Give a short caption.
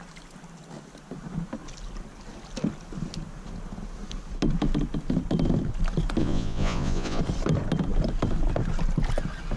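Fishing kayak moving on the river: water sloshing and splashing against the hull and paddle, with wind rumbling on the microphone.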